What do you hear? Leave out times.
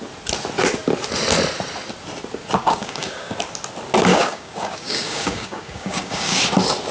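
Cardboard shipping box being handled and shifted on a bed.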